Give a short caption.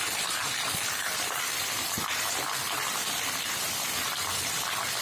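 Heavy monsoon rain pouring steadily, with runoff streaming off clay-tile roof eaves and splashing into puddles on a muddy lane: a dense, even hiss full of drop splashes.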